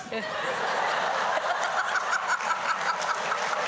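A studio audience laughing together, with one person's rhythmic laugh, about five pulses a second, standing out over it in the second half.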